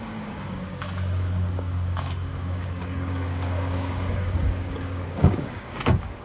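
Steady low hum from the parked Honda Pilot SUV, stronger through the middle. Near the end come two sharp clicks about a second apart as the rear door is opened.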